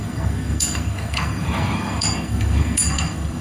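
A wrench clinking against a small metal oil-line fitting while it is tightened, a few sharp separate clicks with the loudest about three seconds in.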